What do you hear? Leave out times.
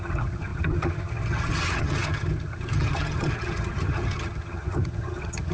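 Wind buffeting the microphone and water rushing along the hull of a Thistle sailing dinghy under sail, with scattered short knocks and rattles from the boat.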